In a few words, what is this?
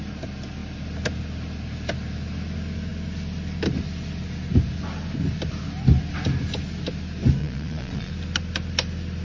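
car engine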